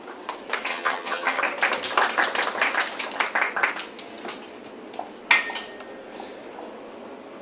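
Scattered applause from a small audience for about three and a half seconds. Then, a little over five seconds in, a single sharp knock with a short ring.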